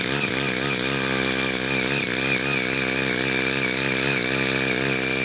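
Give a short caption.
Small petrol engine of a CY80 mini power tiller running under load while its sabre-blade rotary tines till the soil.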